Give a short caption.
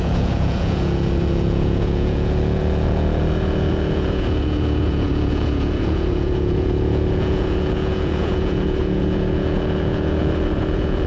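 Motorcycle engine running steadily at highway cruising speed, its pitch drifting gently up and down with the throttle, under a steady rush of wind and road noise.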